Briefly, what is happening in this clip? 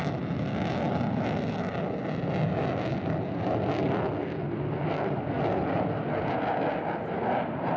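Loud jet noise from the single Pratt & Whitney F135 afterburning turbofan of an F-35 Lightning II fighter in flight, a steady rumble with a sharp crackle on top.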